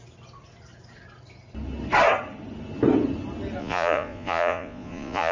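A dog, a husky, barking five times at uneven intervals: short, sharp barks, the second one lower than the rest.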